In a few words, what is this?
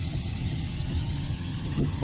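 wheelbarrow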